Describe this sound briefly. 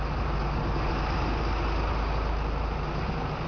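A heavy vehicle engine running steadily under way, a deep even rumble that does not let up.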